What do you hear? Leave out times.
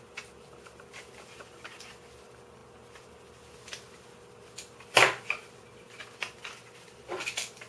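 3D-printed puzzle-cube pieces clicking and knocking as a corner piece is worked into place by hand, with small ticks throughout and a few sharp clicks.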